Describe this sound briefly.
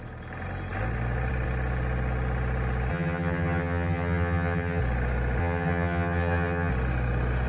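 Rayco RG50 Super stump grinder's engine running at a low speed.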